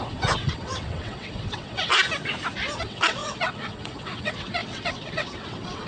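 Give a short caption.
Birds calling.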